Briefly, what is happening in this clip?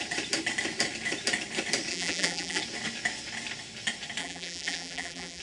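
Two model steam engines, a beam engine and a hypocycloidal engine, running steadily on live steam: a fast, continuous light clicking of the moving parts with a faint steam hiss.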